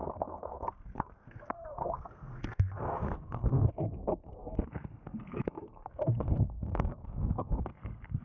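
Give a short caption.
Muffled, churning gurgle and rumble of turbulent water and bubbles in a waterfall's plunge pool, heard through a GoPro Hero 4 Session held under water. Irregular knocks and surges run through it.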